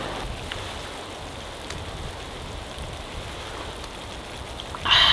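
Steady sizzling hiss of a pan of stew simmering over a charcoal grill, with a few faint clicks. Near the end a person lets out a short exclamation.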